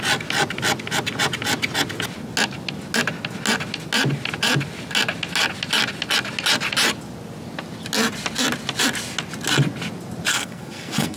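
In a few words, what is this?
hand scraper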